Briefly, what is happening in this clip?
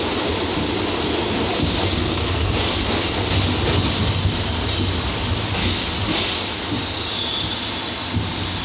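Interior of an R62A subway car running on the track: steady wheel and track noise.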